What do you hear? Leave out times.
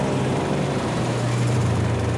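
The 13.5 hp Briggs & Stratton engine of a Range Road RR400 wood chipper runs with its pitch dipping and wavering.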